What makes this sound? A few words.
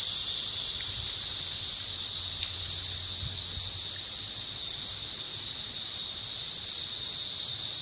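insects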